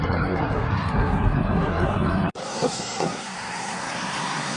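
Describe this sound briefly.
Road and engine noise of a car heard from inside the moving cabin: a deep, even rumble with hiss.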